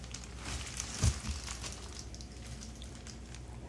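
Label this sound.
rustling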